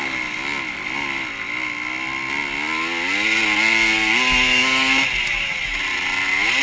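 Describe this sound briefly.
Motocross dirt bike engine revving hard and backing off again and again, pitch climbing and dropping through the gears, heard on board from a helmet camera.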